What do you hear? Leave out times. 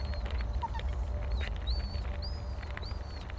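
A run of short, high-pitched chirps over a low rumble that slowly fades away, with a few scattered clicks.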